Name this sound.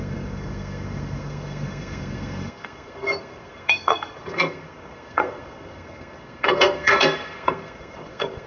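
car lift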